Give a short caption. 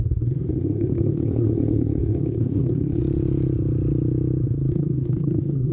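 Kawasaki KLX110 pit bike's small single-cylinder four-stroke engine running steadily under throttle while being ridden.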